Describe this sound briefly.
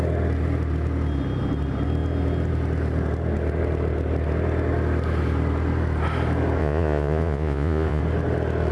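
Kawasaki Z1000's inline-four engine running loud at a steady engine speed through a 4-into-1 straight-pipe exhaust.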